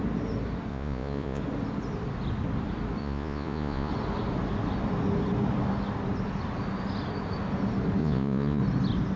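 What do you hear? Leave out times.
Low, steady rumble of a four-engine Boeing 747-400F freighter's jets passing high overhead, swelling and easing slightly at times.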